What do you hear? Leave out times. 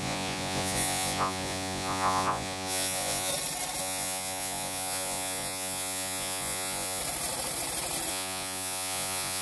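Homemade bandsaw mill running steadily as its band blade rips a long timber plank that is being pushed through by hand.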